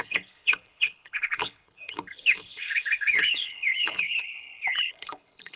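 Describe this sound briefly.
Small birds chirping and twittering in quick repeated notes.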